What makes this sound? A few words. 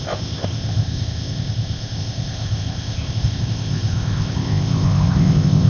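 vehicle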